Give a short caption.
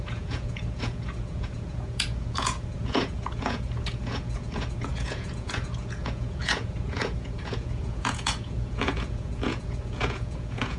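Close-up biting and crunching of a raw carrot stick dipped in ranch, with crisp crunches throughout.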